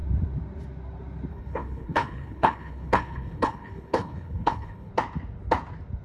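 Ten sharp knocks, evenly spaced at about two a second, each with a short ring, from about one and a half seconds in until near the end. Under them runs the low, steady sound of a boom truck's engine.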